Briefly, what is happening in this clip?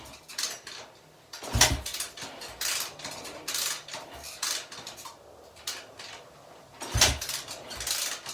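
Honda XR400R dirt bike being kickstarted: three heavy kicks on the kickstarter, each a thump with a clatter of the single-cylinder engine turning over, with small mechanical knocks between them. The engine does not catch.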